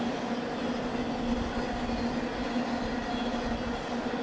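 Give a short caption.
BNSF intermodal freight train rolling past: a steady rumble and clatter of steel wheels on the rails from a long string of double-stack container and trailer cars.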